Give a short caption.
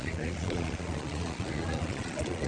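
Wind buffeting the microphone in a steady low rumble, with faint voices of people in the distance.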